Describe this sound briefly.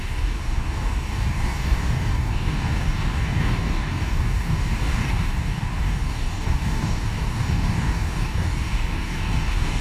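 Motorcycle cruising at a steady speed, heard from the rider's seat: a steady rush of wind noise with the engine's even hum underneath.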